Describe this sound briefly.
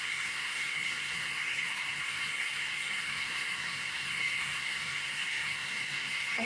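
Gas brazing torch burning with a steady hiss, its flame heating the brazed refrigerant pipe joints on a refrigerator compressor to unsolder the old compressor.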